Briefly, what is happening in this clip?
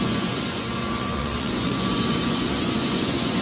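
Hydraulic metal baler running, a steady mechanical hum.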